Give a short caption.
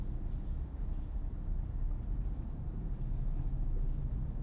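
Marker pen writing on a whiteboard: several short spells of scratchy strokes with brief pauses between, as numbers and words are written out.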